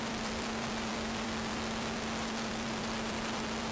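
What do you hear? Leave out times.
Blade 360 CFX collective-pitch RC helicopter heard through its onboard camera's microphone: its electric motor and rotor give a loud steady hum held at one constant pitch, under heavy wind rush on the microphone.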